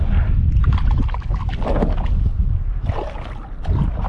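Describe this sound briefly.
Wind rumbling on the microphone, with choppy water slapping and splashing against the plastic hull of a Hobie fishing kayak in irregular bursts.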